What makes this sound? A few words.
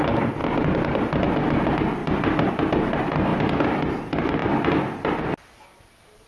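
firework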